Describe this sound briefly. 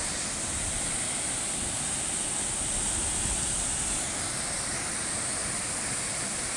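Waterfall pouring over a rock ledge into a pool: a steady rush of falling water.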